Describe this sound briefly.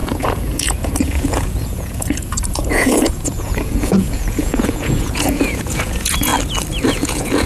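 Close-up eating sounds: a man biting, gnawing and chewing a piece of chicken from green curry, with irregular sharp smacks and clicks of the mouth throughout.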